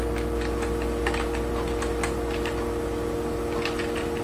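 Computer keyboard keys being pressed: a string of light, irregularly spaced clicks, with a steady hum underneath.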